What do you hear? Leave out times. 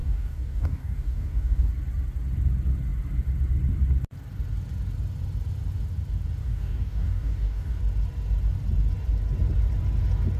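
Two CSX diesel-electric locomotives running with a slow-moving freight train, a loud steady low engine rumble.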